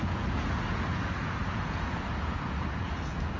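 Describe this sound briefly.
Steady road traffic noise.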